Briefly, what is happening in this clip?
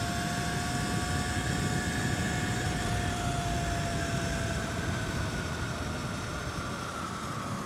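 Sur-Ron electric dirt bike at about 60 mph: heavy wind rush over the microphone with a steady high electric-motor whine on top.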